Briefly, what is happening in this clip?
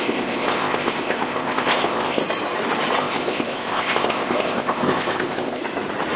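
Canadian Pacific double-stack intermodal freight cars rolling past close by: a steady, loud rush of steel wheels on rail, with repeated clacks over the rail joints.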